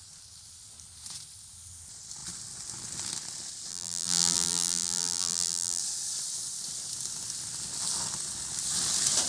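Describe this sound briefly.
Marinated flank steaks sizzling as they sear on the hot grates of a gas grill over the flames of its sear burner.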